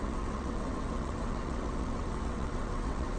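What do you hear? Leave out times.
Diesel passenger train standing at the platform, its engines idling with a steady hum.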